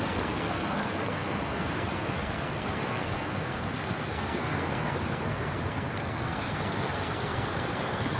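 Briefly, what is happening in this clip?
Small waves washing and swirling over a shallow reef-rock shoreline.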